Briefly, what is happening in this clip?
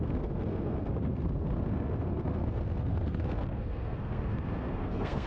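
Freefall wind rushing and buffeting over a helmet camera's microphone, loud and steady.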